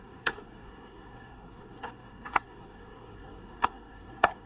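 Plastic brewing paddle clicking lightly against a plastic fermenting bucket as it pushes foam aside on the wort: five short, sharp knocks spaced irregularly, the loudest near the middle.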